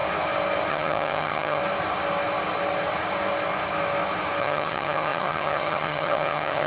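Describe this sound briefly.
Stanko 1A616 lathe running with the spindle turning: a steady whine over dense machine noise.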